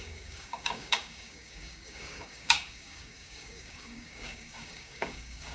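Buttons on an exercise bike's plastic LCD monitor being pressed: a few separate sharp clicks, the loudest about two and a half seconds in.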